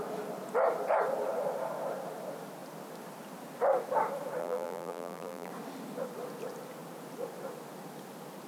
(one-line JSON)
{"title": "Lithuania, Utena, town park at winter", "date": "2011-01-24 12:23:00", "description": "some dogs in the distance, and lonely passenger...", "latitude": "55.50", "longitude": "25.60", "altitude": "102", "timezone": "Europe/Vilnius"}